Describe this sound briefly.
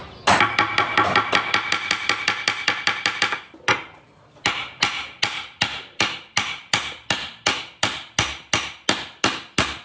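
Hammer blows on a wooden block, driving a curved pine table frame down onto dowels in its base board.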